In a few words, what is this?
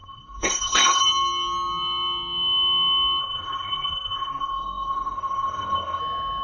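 tuning fork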